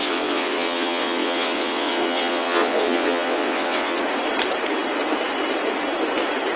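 Steady rushing water noise, a constant hiss, with a few faint small clicks and cracks scattered through it.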